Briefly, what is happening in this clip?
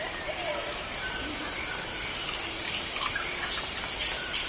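Natural-habitat soundscape: a steady, high-pitched chorus of insects at two pitches.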